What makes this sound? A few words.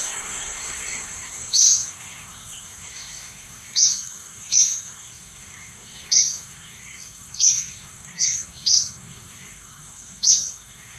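bird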